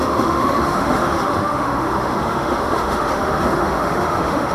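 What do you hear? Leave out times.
Daelim Witty 100 scooter engine running steadily under way, with wind and road noise over it.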